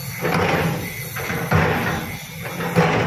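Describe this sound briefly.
Crawler excavator working.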